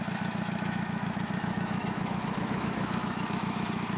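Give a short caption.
1931 Douglas A32's 350 cc horizontally opposed twin running, fading as it rides away.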